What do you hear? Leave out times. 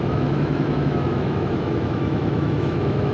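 Interior ride noise of a Mercedes-Benz O530GL CapaCity L articulated bus under way: a steady hum of engine, drivetrain and road rumble that swells and eases with the driving. A faint whine glides up and down in pitch, and there are a few light ticks.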